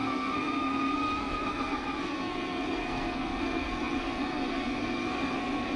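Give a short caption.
Electric drive motor and gears of an RC4WD Desert Runner 1/10 scale RC truck whining as it drives, the pitch rising and falling with the throttle.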